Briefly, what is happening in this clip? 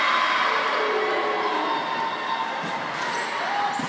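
Volleyball being played in an echoing gym.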